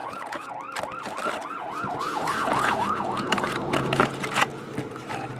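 Emergency vehicle siren passing outside, sounding as rapid rising-and-falling sweeps at about three a second and fading after a little over halfway through.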